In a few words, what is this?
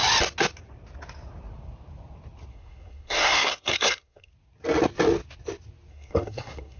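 impact driver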